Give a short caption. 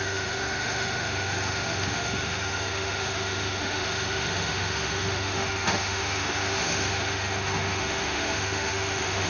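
New Holland 5500 tractor's diesel engine running steadily under load as it pulls two trailers heavily loaded with sugar cane. There are a few brief sharp clacks along the way.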